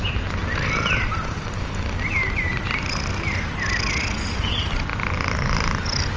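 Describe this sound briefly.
A calico cat purring steadily while being scratched under the chin and on the head, with birds chirping in the background.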